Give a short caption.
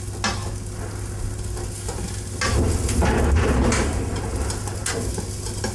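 Food sizzling in a frying pan, fading in, with a few light clicks of utensils.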